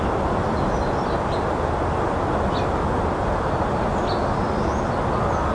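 Small songbirds giving scattered short, high chirps, about half a dozen, one of them a quick rising note near the end, over a steady low outdoor background noise.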